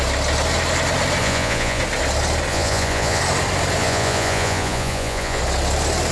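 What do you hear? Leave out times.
Heavy diesel engine of a six-wheel Tatra dump truck running under load while the truck is stuck in soft mud and manure.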